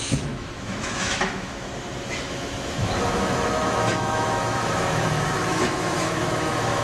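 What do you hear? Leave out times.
Powered-up Haas VF-6 CNC vertical machining center running steadily, a hum with a hiss.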